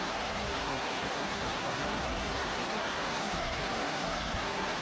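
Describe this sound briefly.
Floodwater rushing fast down a street, churning and splashing white over a concrete slab along a house wall: a steady, unbroken rush of water.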